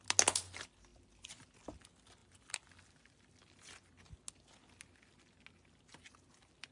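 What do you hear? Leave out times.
Hands squishing and folding a fluffy clay slime packed with crumbly cookie-like bits, giving crackly, crinkly sounds.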